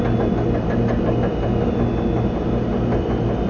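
A steady low hum with no change or break, the kind of background drone a fan or air handler makes.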